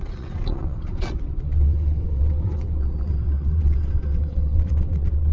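Low rumble of a car driving slowly, its engine and road noise steady and growing louder about one and a half seconds in.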